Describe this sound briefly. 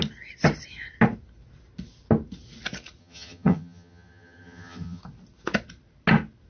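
Two decks of tarot and oracle cards being shuffled together by hand: irregularly spaced sharp slaps and taps of the cards.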